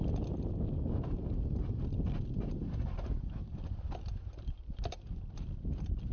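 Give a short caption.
Mountain bike descending a rough dirt trail at speed: the tyres rumble over the dirt while the bike rattles and clatters over bumps.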